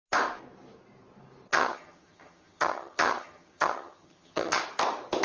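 A slow clap by a small group of men: single hand claps with a short ringing tail, more than a second apart at first, quickening to several a second toward the end as more hands join in.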